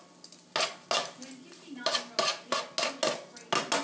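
Metal cooking utensil clattering and scraping against a frying pan while chicken is turned as it cooks: a string of sharp, irregular knocks that come faster near the end.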